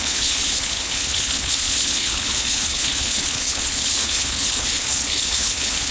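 Steady hiss with a low hum from an old videotape soundtrack, unchanging throughout.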